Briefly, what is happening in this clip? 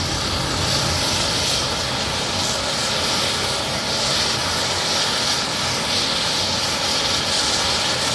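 A CN-235-220's twin General Electric CT7 turboprop engines running on the ground with the propellers turning: a steady, deep propeller drone under a high turbine whine.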